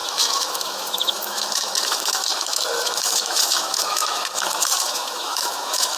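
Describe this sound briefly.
A flock of European greenfinches at a mesh peanut feeder: dense, irregular clicks and taps from pecking and scrabbling, with wing flutters.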